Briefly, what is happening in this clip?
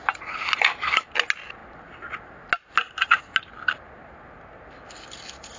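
Lever-type can opener punching into and cutting around the lid of a tin can: a long run of sharp metallic clicks and cracks in quick clusters.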